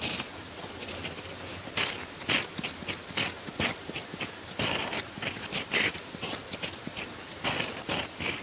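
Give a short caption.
Fountain pen with a gold nib writing on paper: a faint, irregular run of short scratchy strokes, with brief pauses between letters.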